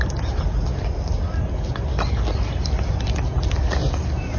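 Calico cat licking a wet paste treat from a squeeze tube, making quick irregular licking and smacking clicks. A low rumble runs underneath.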